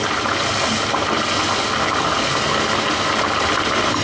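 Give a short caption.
Thekua dough pieces frying in medium-hot oil in a metal pan: a steady bubbling sizzle.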